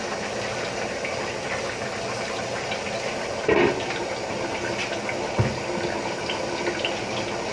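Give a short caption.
A pan of pork adobo simmering on the stove with a faint steady bubbling. A handful of sharp clinks and clanks of a glass lid and a utensil against the skillet come through it.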